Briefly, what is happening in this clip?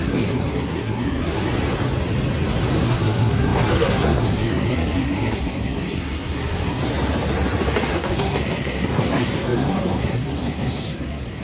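Double-stack intermodal freight train rolling past: a steady rumble of the well cars, with the clack of wheels over rail joints now and then.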